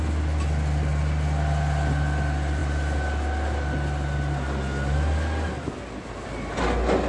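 Diesel engine of a Mitsubishi motor grader running close by: a steady low drone with a thin whine above it. The drone falls away about five and a half seconds in, and a short burst of louder noise follows near the end.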